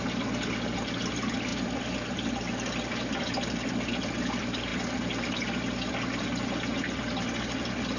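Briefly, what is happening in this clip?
Steady running, trickling water of a saltwater reef aquarium's circulation, with a faint low hum underneath and one brief tick late on.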